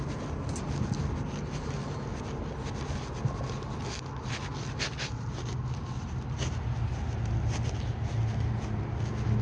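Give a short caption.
Footsteps on a gritty concrete sidewalk over a steady low outdoor rumble.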